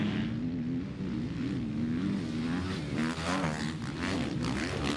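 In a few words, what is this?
dirt bike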